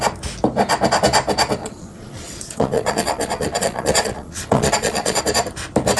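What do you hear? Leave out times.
Coin scraping the latex coating off a scratch-off lottery ticket in quick, rapid strokes.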